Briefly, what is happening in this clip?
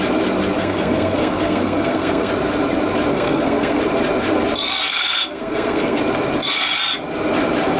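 Large rotating grinding wheel running with a steady machine hum while a knife blade is ground against it, a continuous rasping hiss.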